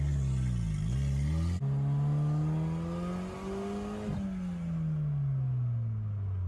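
Turbocharged Pontiac Solstice GXP four-cylinder, heard from inside the cabin through an exhaust cutout stuck open, accelerating hard: the engine pitch climbs, shifts about two seconds in, climbs again until about four seconds in, then falls as the throttle comes off. The engine pulls without breaking up, which the owner takes as the taped turbo hose now holding boost.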